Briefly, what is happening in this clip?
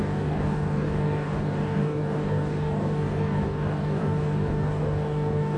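Boat's outboard motor running at a steady cruising speed, an even drone that holds the same pitch throughout.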